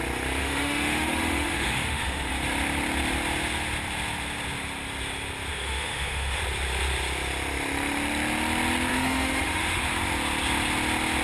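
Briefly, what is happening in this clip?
Honda XR650 single-cylinder four-stroke motorcycle engine under way, its pitch climbing repeatedly as it accelerates and dropping back with each gear change or roll-off. Heavy wind rush over the microphone underlies it throughout.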